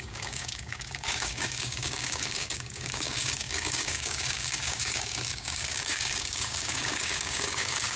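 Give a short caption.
Plastic shrink-wrap crinkling and tearing as it is peeled off a Blu-ray case, in irregular crackles with a few sharp snaps.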